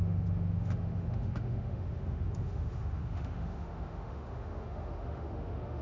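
A car engine idling steadily, with a few light clicks over it.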